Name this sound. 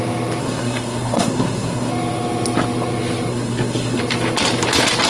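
paper tearing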